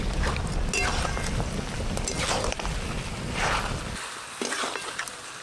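Mutton pieces sizzling in mustard oil in an aluminium wok, being stirred and turned with a metal spatula that scrapes and clicks against the pan, frying off freshly added ginger-garlic paste. A low rumble underneath stops suddenly about three and a half seconds in.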